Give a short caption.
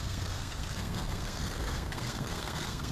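Skis sliding and scraping over snow while skiing downhill, with wind rushing over the microphone.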